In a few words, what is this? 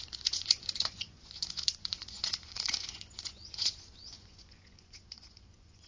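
foil packet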